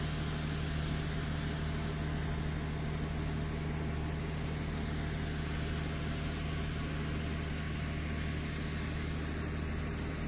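An engine idling steadily nearby, a low even drone that does not change.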